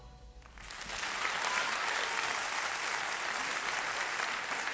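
The band's last low note dies away, then audience applause swells about half a second in and carries on steadily.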